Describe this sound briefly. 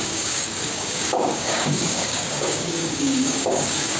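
Cloth wiping a whiteboard clean.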